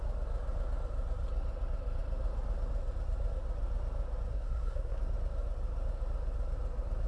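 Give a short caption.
Harley-Davidson Ultra Limited touring motorcycle's V-twin engine running steadily, a low rumble with little change in pitch or level.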